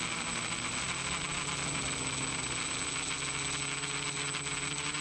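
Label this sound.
drone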